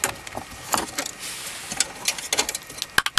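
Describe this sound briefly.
Screwdriver working screws out of the metal bracket and plastic trim inside a 2001 Honda Civic's center dash, making scattered small clicks, ticks and light rattles.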